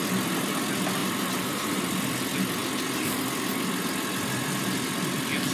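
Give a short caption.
An engine idling with a steady, unchanging hum.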